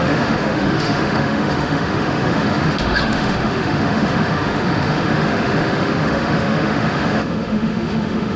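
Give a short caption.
Steady machine hum and whir that shifts slightly in tone at several points.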